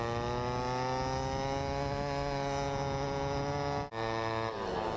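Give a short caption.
Vintage racing go-kart's McCulloch MC-91 two-stroke engine at racing speed, heard onboard. The revs dip and climb again several times through the corners, and other karts' engines run alongside.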